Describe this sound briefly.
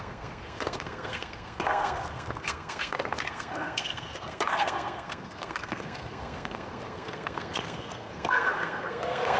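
A tennis rally on a hard court.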